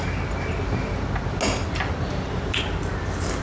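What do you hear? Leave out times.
Metal spoon clinking and scraping against a ceramic bowl while eating.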